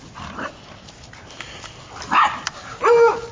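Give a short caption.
Dogs barking and yipping while play-fighting.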